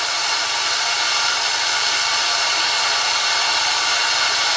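Amateur radio receiver hiss: steady static of band noise, with no readable reply from the distant station, whose signal is lost in the noise under poor band conditions.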